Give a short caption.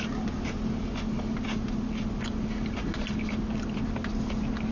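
Close-up eating sounds of a man eating banana pudding with a plastic spoon from a plastic cup: soft chewing and mouth sounds and small spoon clicks.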